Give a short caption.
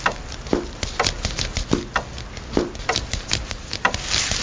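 Idle tapping: plastic-gloved fingers tapping on a wooden chair armrest and a foot in a shoe cover tapping on a wooden floor.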